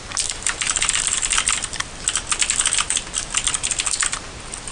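Typing on a computer keyboard: rapid keystroke clicks in two quick runs, with a short pause about two seconds in, stopping a little after four seconds in.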